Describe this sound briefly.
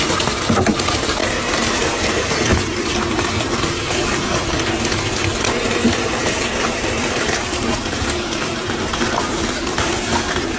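Top-loading washing machine filling: water pours from the dispenser into the tub in a steady rush, with a faint steady hum.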